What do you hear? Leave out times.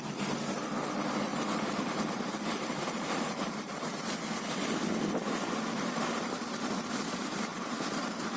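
Car engine and road noise heard from inside the cabin of a moving car: a steady low running sound.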